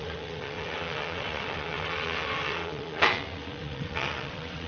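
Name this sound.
excavator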